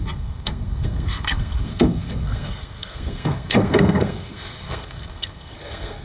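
Scattered metal clicks and clanks from a Weigh Safe weight distribution hitch as its stiff sway control arm is worked and swiveled out at the hitch head, the sharpest clank a little past halfway.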